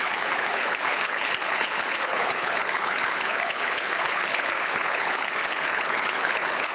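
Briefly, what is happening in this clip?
Audience applauding loudly for a barbershop quartet.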